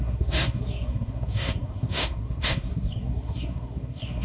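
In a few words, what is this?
spray can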